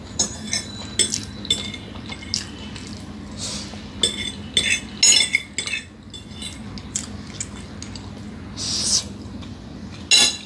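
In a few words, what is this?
fork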